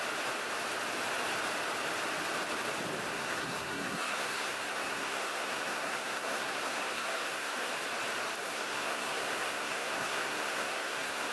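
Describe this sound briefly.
Heavy monsoon rain pouring steadily, with strong gusting wind.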